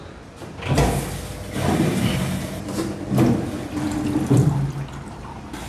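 Bosch Logixx 8 front-loading washing machine starting a rinse cycle: its water inlet valve opens about a second in and mains water rushes into the machine, filling it.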